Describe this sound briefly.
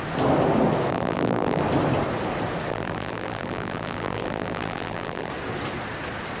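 Steady rain falling on tree leaves.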